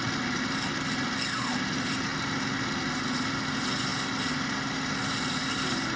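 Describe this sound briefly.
Small metal lathe running steadily, its three-jaw chuck spinning a brass bar, with an even motor and gear hum.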